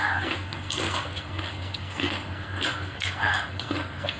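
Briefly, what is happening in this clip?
A person biting and chewing crunchy food close to the microphone: irregular crisp crunches all through.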